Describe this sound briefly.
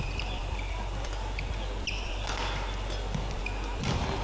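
Badminton rally: sharp racket strikes on the shuttlecock.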